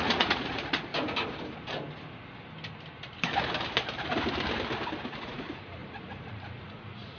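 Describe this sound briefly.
Domestic pigeons cooing.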